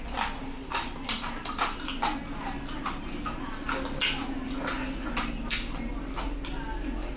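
Close-up chewing and lip-smacking of crunchy fried chicken: irregular sharp crunches and wet mouth clicks several times a second, over a faint steady hum.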